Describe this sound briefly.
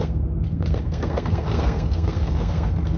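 Crinkling and rustling of plastic snack bags being handled on a closet shelf, with a few light clicks and knocks among them.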